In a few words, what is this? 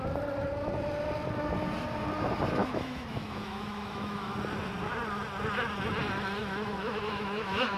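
RC boat engine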